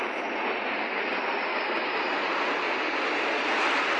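Formation of military jets flying overhead: a steady rushing jet roar that grows gradually louder toward the end.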